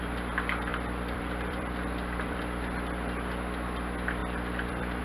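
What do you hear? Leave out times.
A plastic spoon stirring a thick sauce in a small glass bowl, with a few faint, scattered clicks of the spoon against the glass over a steady low hum.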